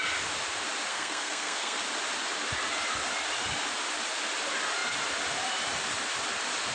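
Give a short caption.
Heavy torrential rain pouring down in a steady hiss, with runoff from a roof splashing onto the ground.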